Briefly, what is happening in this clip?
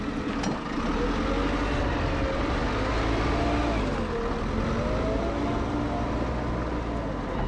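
Backhoe loader's diesel engine running steadily.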